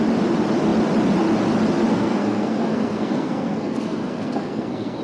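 Electric commuter train in the station, a loud steady low rumble that fades gradually.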